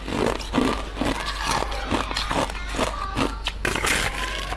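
Thin, hollow shell of clear ice bitten and crunched, a rapid run of sharp crackling snaps as the ice shatters.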